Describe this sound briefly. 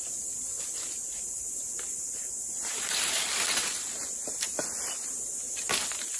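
Wood being handled for shelter building: scattered sharp knocks and snaps of sticks and branches, about a dozen, with two short stretches of rustling, over a steady high hiss.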